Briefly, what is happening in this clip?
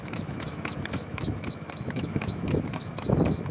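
Horse's hooves clip-clopping on asphalt at a brisk gait, a fast, even run of hoofbeats. A louder, lower noise swells underneath now and then.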